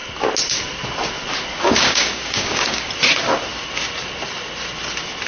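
Irregular knocks and scuffs of plywood boarding being bumped and handled around an opening in a boarded-up dumbwaiter shaft, loudest about two seconds in.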